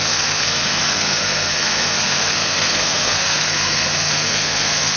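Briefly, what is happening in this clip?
Automatic carpet overlock machine running as its sewing head stitches along a carpet's edge: a steady mechanical whirr with a low hum underneath.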